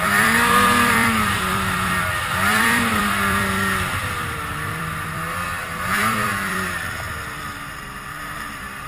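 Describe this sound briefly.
Polaris snowmobile engine revving up and down under throttle in deep powder.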